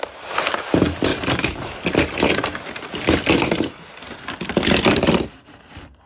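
Clear plastic blister tray of a toy-car multipack crackling and crinkling as it is handled and pulled open, in several bursts that stop near the end.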